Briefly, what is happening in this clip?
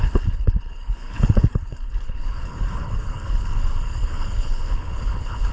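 Mountain bike riding down a dirt trail: a steady rush of wind and tyre rumble on the microphone, with constant clattering and knocking from the bike over rough ground.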